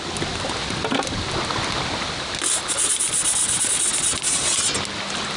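Metal pizza peel scraping across the floor of an Ooni Karu 12 pizza oven as a pizza is slid in: a rasping scrape starting about two seconds in and lasting about two seconds. A few light knocks come before it.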